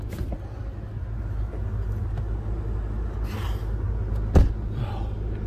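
Car engine idling, heard from inside the cabin as a steady low hum, with rustling handling noise and one sharp knock a little past halfway as the phone is moved.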